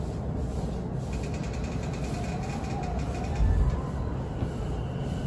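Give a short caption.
Running noise inside an electric commuter train under way: a steady rumble of wheels on the rails.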